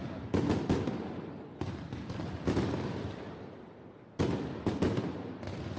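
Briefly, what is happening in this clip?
Fireworks display.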